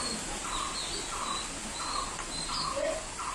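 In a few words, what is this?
bird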